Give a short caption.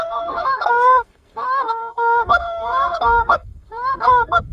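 Canada geese honking and clucking: many overlapping calls in quick bouts.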